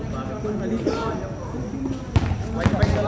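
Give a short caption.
A basketball bounced a few times on a hard outdoor court, the thuds coming at uneven intervals, over people talking in the background.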